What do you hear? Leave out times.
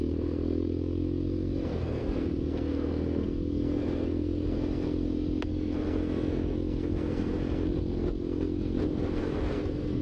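Motorcycle engine running while riding.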